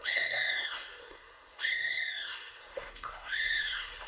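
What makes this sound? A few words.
bird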